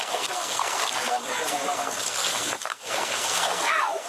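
A shoal of tinfoil barbs (cá he) splashing and churning at the surface of a river as they snatch thrown feed, with people's voices over the splashing.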